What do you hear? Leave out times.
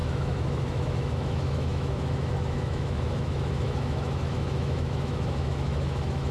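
Robinson R44 helicopter's six-cylinder Lycoming piston engine and rotors droning steadily in cruise flight, heard inside the cabin as a loud, even, low hum with a few steady tones above it.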